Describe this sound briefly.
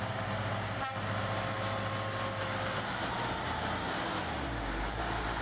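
Heavy diesel trucks passing close by one after another, their engines running under load.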